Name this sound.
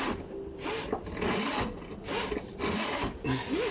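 drain snake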